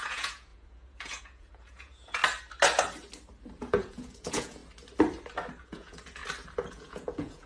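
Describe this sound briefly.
Box cutter slicing packing tape and cardboard parcels being handled: an irregular run of short scrapes, rips and knocks.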